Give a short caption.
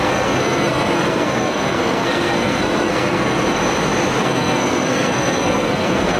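PVC coil mat production line running: a steady, even machinery noise with a few constant tones, one around mid-pitch and others high up, unchanging throughout.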